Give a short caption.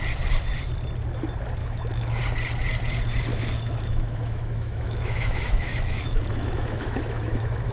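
Spinning fishing reel being cranked.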